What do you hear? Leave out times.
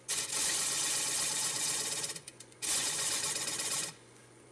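Half-inch bowl gouge cutting the edge of a spinning jatoba (Brazilian cherry) cutting-board blank on a wood lathe: a loud steady hiss of the cut in three passes.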